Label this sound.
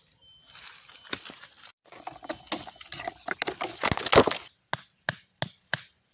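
machete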